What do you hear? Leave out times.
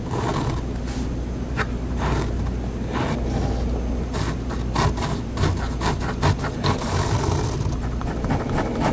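Staedtler 0.3 mm pigment liner scratching across sketchbook paper in separate straight strokes.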